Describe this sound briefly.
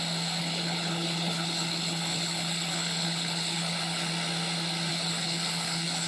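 Mitsubishi MU-2J twin turboprop taxiing, its two Garrett TPE331 engines running steadily and loudly.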